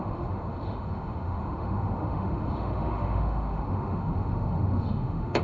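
Steady outdoor background rumble with faint high chirps now and then, and a small click near the start and one sharp metal click about five seconds in as a motorcycle footpeg's mounting pin and retaining clip are handled and fitted.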